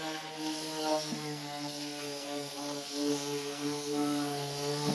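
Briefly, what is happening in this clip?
Electric random orbital sander running steadily, its motor hum mixed with the rubbing of the sanding pad on the wooden top of a speaker enclosure.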